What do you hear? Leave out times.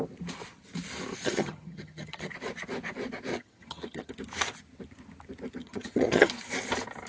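Ballpoint pen scratching faintly on sketchbook paper in quick, repeated shading strokes.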